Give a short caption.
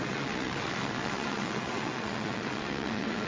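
A multi-car train of KiHa 40/48 diesel railcars pulling out under power.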